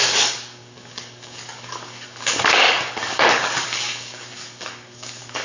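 A FedEx envelope being opened and the papers inside pulled out: a few loud paper rustles and crinkles, the loudest two of them close together about two and a half to three and a half seconds in, with quieter handling between.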